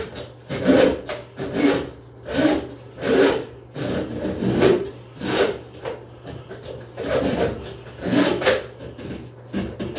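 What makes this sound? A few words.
drain snake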